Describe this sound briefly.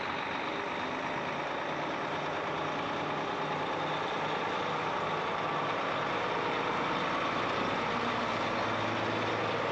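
A 2016 Volvo VNM64T day cab tractor's diesel engine runs steadily as the truck drives slowly.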